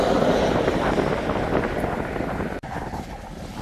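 Rushing wind noise on the microphone, fading gradually, broken by an abrupt cut about two and a half seconds in, after which it continues more quietly.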